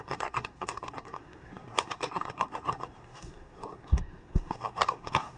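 A fingernail scratching at the worn finish of a wooden flooring board, a rapid run of short scratchy strokes as the old coating flakes off under the nail. The strokes pause briefly in the middle, with two dull thumps a little past three and a half seconds in.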